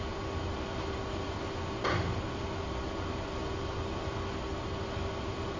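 Steady low room hum with a faint steady tone, broken once by a single sharp click about one and a half seconds in.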